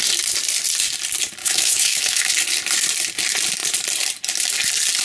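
Foil wrapper of a trading-card pack crinkling as it is torn open by hand, with a brief pause about one and a half seconds in.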